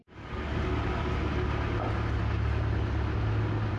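Steady city street noise with a low traffic rumble, starting just after a brief dropout about a quarter second in.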